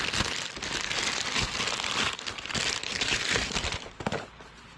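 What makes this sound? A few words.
plastic bag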